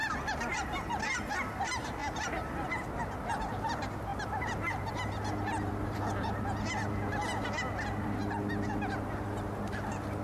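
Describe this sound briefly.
A flock of cackling geese calling.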